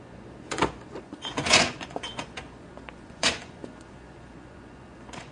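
Scattered kitchen handling sounds: a few sharp clicks and clacks, with a longer rattling clatter about one and a half seconds in, then a last faint click near the end.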